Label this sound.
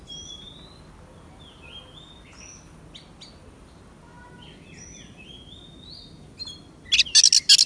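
magpie-robin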